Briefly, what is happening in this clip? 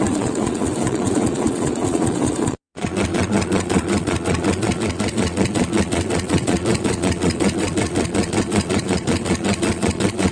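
Tractor diesel engine running steadily with a rapid, even beat, driving a borewell pump through a flat belt.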